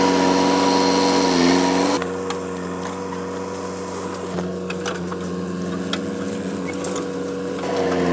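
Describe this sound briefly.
Diesel engine of a JCB backhoe loader running while its arm digs soil and loads it into a tractor trolley.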